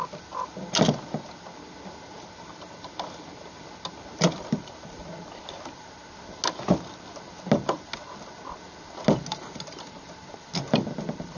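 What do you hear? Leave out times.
Handling noise from a 12-gauge shotgun at a wooden barricade.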